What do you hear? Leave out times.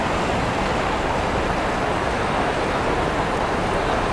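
Steady traffic noise at a busy city intersection: a constant wash of passing cars and street hum, with no chime or bell tone.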